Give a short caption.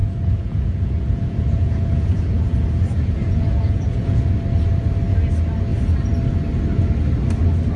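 Boeing 787 jet engines at takeoff power heard inside the passenger cabin during the takeoff roll and liftoff.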